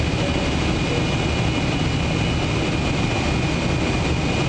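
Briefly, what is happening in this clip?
Steady cabin noise of a Boeing 747-400 jumbo jet in flight, heard from a window seat: the jet engines and rushing airflow as a deep, even noise, with a thin steady high whine over it.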